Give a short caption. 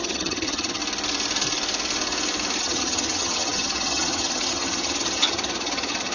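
Super 8 film projector running.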